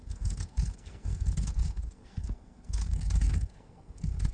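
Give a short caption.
Computer keyboard being typed on in fast runs of keystrokes, broken by short pauses.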